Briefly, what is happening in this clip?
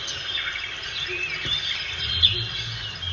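Several small songbirds chirping and calling over a steady low rumble.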